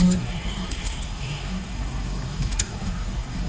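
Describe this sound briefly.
Typing on a computer keyboard.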